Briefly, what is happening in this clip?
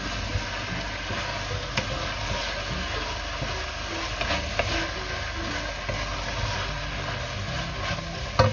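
Stewing beef sizzling as it browns in hot olive oil with soft onions in a pot.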